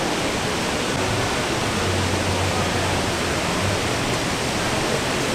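A steady, even rushing noise with a faint low hum underneath.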